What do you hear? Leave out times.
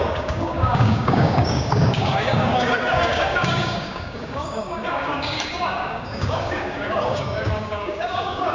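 Futsal being played on a sports-hall floor: the ball is kicked and bounces, trainers squeak, and players call out, all echoing in the large hall.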